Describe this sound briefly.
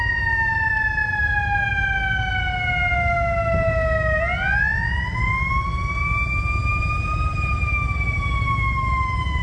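Emergency vehicle siren in a slow wail.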